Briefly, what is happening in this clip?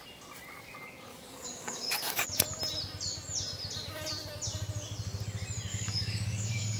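Birds chirping and twittering on and off throughout.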